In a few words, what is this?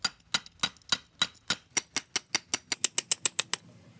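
metal tapping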